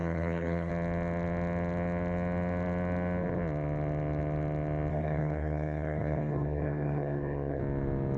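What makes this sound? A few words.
motorcycle engine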